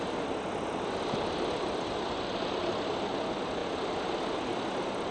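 Cessna 172's engine and propeller throttled back on short final approach, with airflow over the airframe, heard inside the cockpit as a steady, even noise.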